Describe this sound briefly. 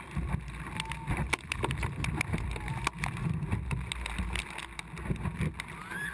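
Water splashing and slapping against the hull of an Optimist sailing dinghy under way, with spray coming aboard and wind buffeting the low-mounted GoPro's microphone.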